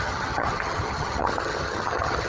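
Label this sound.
footsteps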